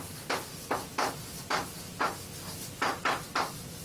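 Chalk writing on a blackboard: about ten quick, uneven taps and short strokes as letters are written.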